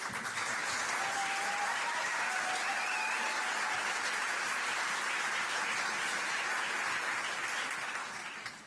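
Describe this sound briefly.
Audience applauding in a concert hall.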